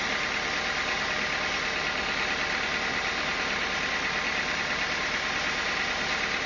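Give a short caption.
Band sawmill running steadily with no load, a constant mechanical drone with a steady high whine and no cutting in progress.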